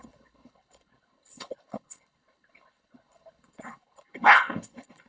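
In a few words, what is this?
dog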